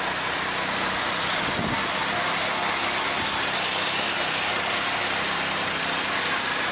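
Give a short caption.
Auto-rickshaw (tuk-tuk) engine running steadily as it drives along a road, heard from inside the open cabin with road and wind noise.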